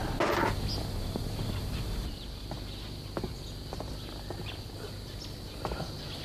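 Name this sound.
knock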